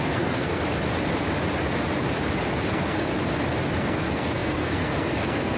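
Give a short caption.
Small waterfall and a fast, swollen stream rushing over rocks, a steady, unbroken rush of water. The stream is running high with spring snowmelt.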